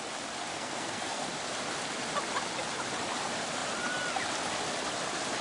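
Small river waterfall pouring over rocks: a steady, even rush of running water close by.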